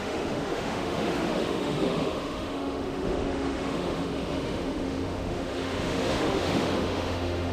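Small surf waves breaking and washing up a sandy beach, with wind buffeting the microphone. A faint steady low hum runs underneath from about half a second in until near the end.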